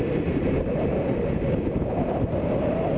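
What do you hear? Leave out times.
Yamaha RD400's two-stroke parallel-twin engine running at a steady cruise, with wind rushing over the helmet-mounted microphone; the engine note swells and eases gently.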